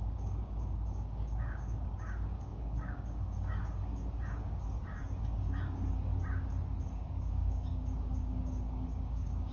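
American crow cawing, a run of about eight evenly spaced caws that stops a little past the middle. A rapid, high-pitched chirping repeats throughout over a steady low city rumble.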